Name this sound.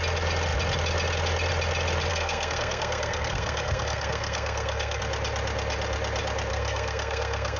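tractor engine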